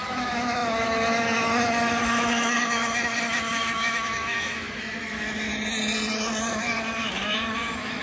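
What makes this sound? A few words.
RC boat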